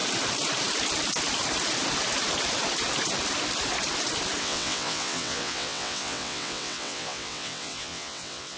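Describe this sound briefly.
Television static hiss.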